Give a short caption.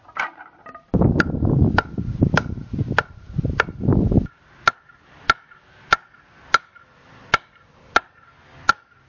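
A machete chopping wooden stakes.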